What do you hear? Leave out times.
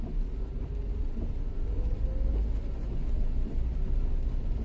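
Road traffic: vehicle engines running over a steady low rumble, their pitch rising and falling.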